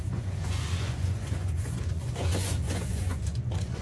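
Cardboard boxes and packing being handled and rummaged in a shipping carton: scattered short knocks, scrapes and rustles as small boxed kits are lifted out, over a steady low hum.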